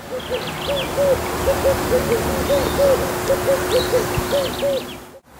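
Birds calling: a low, arched note repeated about three times a second with faint high chirps, over a steady hum. It all cuts off suddenly near the end.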